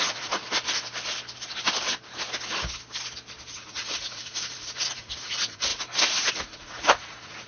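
Thin plastic bag rustling and crinkling as a tool case is worked out of it by hand, with two sharp clicks near the end, the second the loudest. A faint steady low hum runs underneath.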